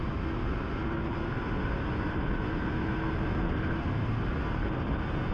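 Small single-cylinder four-stroke dirt bike engine running steadily while riding, mixed with heavy wind rush on the microphone.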